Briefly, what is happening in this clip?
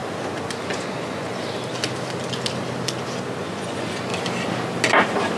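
Utility knife scoring thin wood veneer along a steel straightedge: faint scattered ticks.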